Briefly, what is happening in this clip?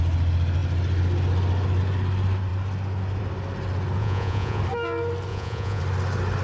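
Diesel-electric locomotive approaching, its engine a steady low rumble.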